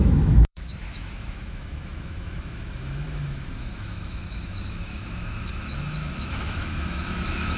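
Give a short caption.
SUV engine accelerating hard at full throttle, its pitch climbing and dropping back with each gear change, with gusts of wind noise.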